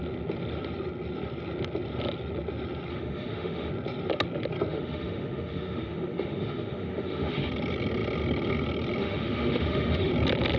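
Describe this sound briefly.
Mountain bike descending a dirt road: a steady rush of tyre and wind noise.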